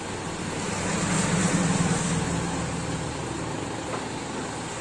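Vijay Villiers MK12 single-cylinder engine running. It speeds up for about a second and a half, a second in, then settles back, while its carburettor screw is turned with a screwdriver.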